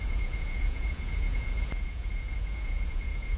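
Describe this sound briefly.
Uneven low rumble of wind buffeting an outdoor nest-camera microphone, with a constant high-pitched electrical whine running through it.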